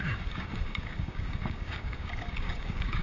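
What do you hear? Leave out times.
Mountain bike rolling over a dirt singletrack: a low rumble of tyres on the trail with irregular clicks and knocks as the bike rattles over roots and bumps.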